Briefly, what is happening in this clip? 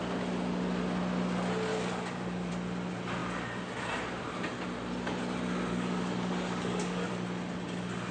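Freight train of covered hopper cars rolling past at close range: steady wheel-on-rail noise with clickety-clack over the rail joints.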